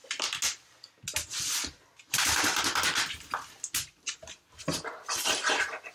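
A mastiff making a run of short, noisy dog sounds as it gets up and moves about after its bath, the loudest about two and a half seconds in.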